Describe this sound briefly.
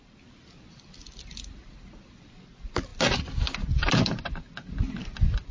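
Fishing gear handled in a wooden boat.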